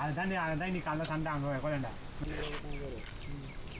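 A steady, high-pitched chorus of insects, crickets by the sound of it, in the background. Over it a man's voice is heard for about the first two seconds, and a few sharp clicks come later.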